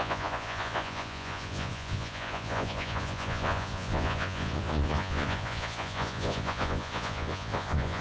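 A burning building: steady fire noise thick with crackling and popping, with two heavier thumps about five and eight seconds in.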